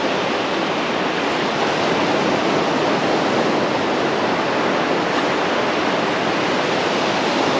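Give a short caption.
Surf breaking on a sandy shore, a steady rush of waves without a break.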